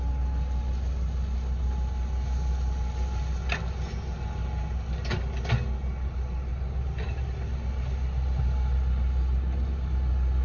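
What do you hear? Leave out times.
Hitachi Zaxis 110 excavator's diesel engine running steadily under load, with a faint hydraulic whine that comes and goes as the boom, arm and bucket move.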